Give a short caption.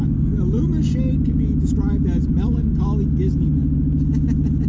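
Inside the cabin of an early-2000s Honda Civic driving on a road: the engine and the tyres on the road make a steady, loud drone.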